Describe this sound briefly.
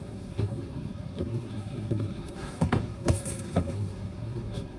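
Soldering iron tip scraping and tapping along the pins of a phone display's flex connector on the circuit board: faint scattered clicks and scratches.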